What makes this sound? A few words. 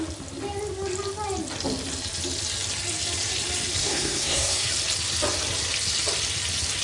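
frying food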